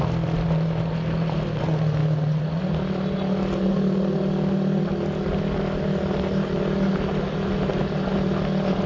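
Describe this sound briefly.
Motor vehicle engine running at steady road speed, with wind rushing past.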